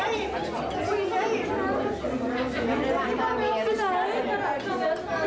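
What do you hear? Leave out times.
Crowd chatter in a large hall: many people talking at once in a steady, unbroken murmur of overlapping voices.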